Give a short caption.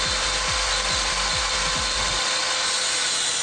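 Maktec circular saw mounted under a homemade table saw top, running steadily with a constant whine while cutting small pieces of wood.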